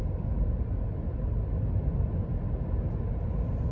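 Steady low road and engine rumble inside a moving car while it overtakes a truck.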